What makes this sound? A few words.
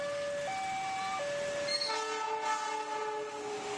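crossing alarm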